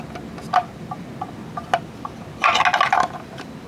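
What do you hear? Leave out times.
Small plastic toy refrigerator handled by hand: scattered sharp clicks and taps as its doors are opened and snapped shut, with a few short bursts of plastic rubbing and scraping.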